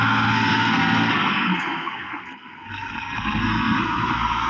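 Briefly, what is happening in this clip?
A motor vehicle running.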